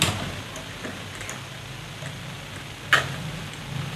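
Two light clicks about three seconds apart from wires and small parts being handled on a plastic lamp casing during soldering, over faint steady room noise.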